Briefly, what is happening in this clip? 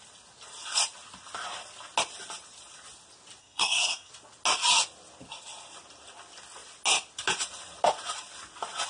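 Chunky guacamole being mixed in a bowl.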